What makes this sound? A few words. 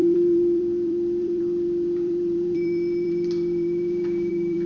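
singing bowl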